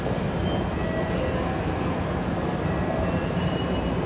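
Steady hum and low rumble of Kintetsu electric trains standing idle at the platforms of a covered terminal station, with faint, brief high tones now and then.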